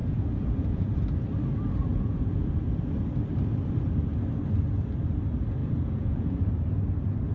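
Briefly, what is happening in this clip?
Jet airliner's engines at takeoff power during the takeoff roll, heard from inside the cabin as a loud, steady low rumble.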